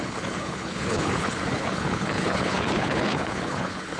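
Yamaha Factor 150 single-cylinder motorcycle engine running steadily at highway cruising speed, with wind rushing over the microphone.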